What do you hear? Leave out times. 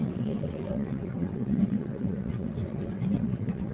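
A graphite pencil scratching faintly on drawing paper as it shades in strokes.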